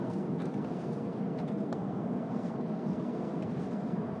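Steady airliner cabin noise: the engines and rushing air heard from inside the passenger cabin, an even low roar.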